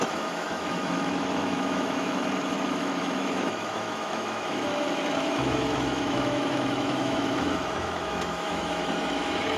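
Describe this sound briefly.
Metal lathe running, its three-jaw chuck spinning a square metal bar in a centring jig while an insert turning tool cuts a round end on the bar: a steady machine hum with cutting noise.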